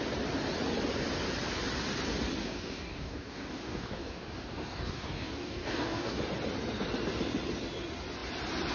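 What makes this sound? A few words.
freight train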